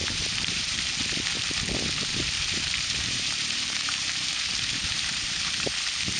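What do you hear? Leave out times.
Splash pad fountain jets spraying up from the pavement and splattering onto the wet ground in a steady hiss.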